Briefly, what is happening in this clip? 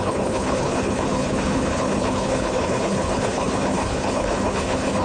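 Farm machine's engine running steadily at a constant speed: an even, loud hum with several unchanging tones.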